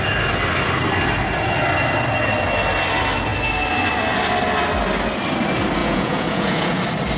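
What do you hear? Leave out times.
Jet noise from a Boeing C-17 Globemaster III's four turbofan engines as it flies low past, a steady roar with a whine that slowly falls in pitch.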